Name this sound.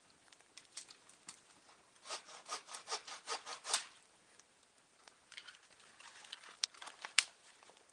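hand saw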